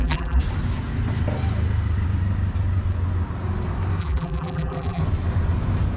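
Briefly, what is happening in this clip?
A steady low engine hum, with a busy street din, faint voices and occasional clatter over it.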